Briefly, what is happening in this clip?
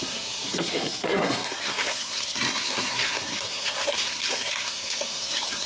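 A hooked rainbow trout splashing at the surface as it is netted beside an aluminium boat, with short spattering splashes.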